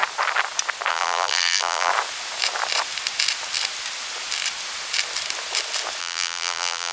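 Hand tools working on a car's front wheel hub and suspension: scattered short metal clicks and knocks, with one louder, harsh, brief burst of noise just under one and a half seconds in.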